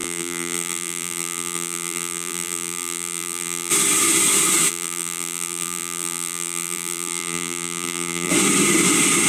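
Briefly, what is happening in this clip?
Sawmill saw machinery running steadily: a dense mix of motor hum and high-pitched whine.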